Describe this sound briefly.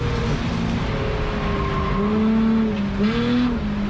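On-board sound of an enduro race car's engine at racing speed, heard inside the stripped-out cabin. The pitch climbs steadily along the straights and drops off into the turns, several times over.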